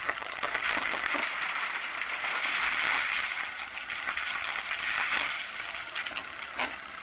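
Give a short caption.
Komatsu WB93R-5 backhoe loader's diesel engine running under work.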